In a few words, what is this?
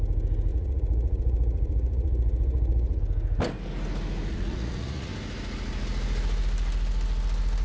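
subwoofer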